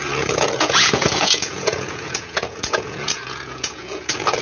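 Two Beyblade spinning tops whirring in a clear plastic stadium, with repeated sharp clacks as they strike each other and the stadium.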